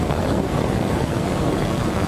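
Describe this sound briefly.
Quadcopter's electric motors and propellers whirring steadily in flight, heard from the camera on the craft.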